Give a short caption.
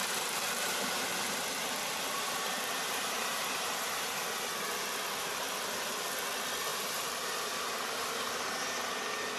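Rice combine harvester running under load as it cuts and threshes.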